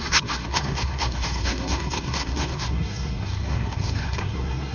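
A red onion and then a garlic clove being rubbed back and forth on a small stainless-steel hand grater, giving quick rhythmic rasping strokes about four a second. The strokes grow fainter and sparser after about three seconds.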